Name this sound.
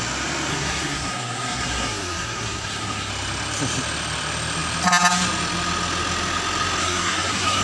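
truck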